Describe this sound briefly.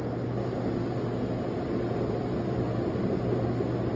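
HydroMassage water-jet bed running at pressure 7, speed 3: a steady pump hum with water jets swishing under the mattress.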